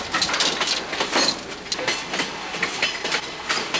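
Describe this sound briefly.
Passenger train riding over jointed track, heard from on board: a dense, irregular run of wheel clicks and car rattles over a steady rumble.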